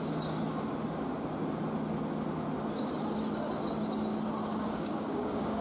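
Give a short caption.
N700S Shinkansen train running slowly past a station platform: a steady rumble and hiss of wheels and motors.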